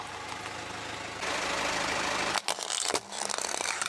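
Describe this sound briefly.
Hard plastic toys cracking and snapping one after another as a car tyre rolls over and crushes them, with the car's engine running at a crawl between the crushes.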